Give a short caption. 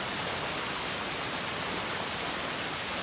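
A steady, even hiss like rushing water or static, unchanging throughout, with no distinct splashes or knocks.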